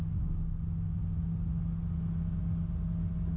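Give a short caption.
Loaded heavy truck's diesel engine heard from inside the cab, running at a steady pitch with a low rumble while the retarder and engine brake hold the rig back on a long downhill.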